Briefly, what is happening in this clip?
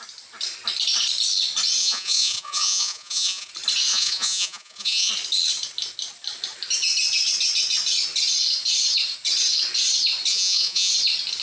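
Swiftlets twittering.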